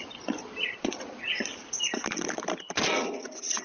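A doorbell camera being grabbed and tampered with, close on its own microphone: a run of sharp knocks and clatters, then a loud scraping rasp about three seconds in.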